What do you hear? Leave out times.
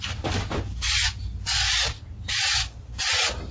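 Aerosol can of flat black automotive trim and bumper paint: first a fast clicking rattle of the mixing ball as the can is shaken.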